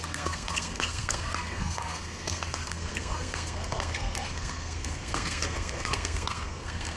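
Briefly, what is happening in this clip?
Pickleball paddles striking plastic balls: scattered sharp pops from several courts at once, over a steady low hum.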